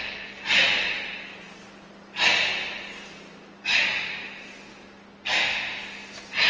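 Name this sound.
breathing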